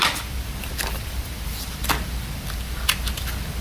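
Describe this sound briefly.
Handling of a plastic CD jewel case: a few sharp plastic clicks and light taps.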